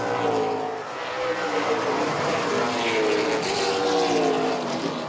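A pack of late model stock cars racing, several V8 engines running hard together, their pitches rising and falling as they speed up and lift through the turns.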